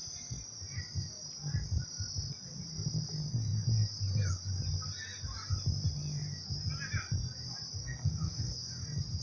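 Steady high-pitched insect chorus, like crickets trilling without a break, with a faint irregular low rumble underneath.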